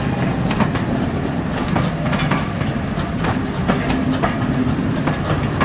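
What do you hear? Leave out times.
Model train running along the track, with a steady low hum and regular clicking over the rail joints.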